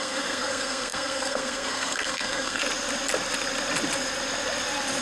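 Honeybees buzzing steadily over an open wooden hive box, with a few light clicks as the wooden frames are handled for inspection.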